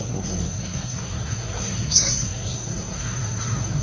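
A bird gives one short, high chirp about two seconds in, part of a call repeated about every two and a half seconds, over a steady outdoor background hum.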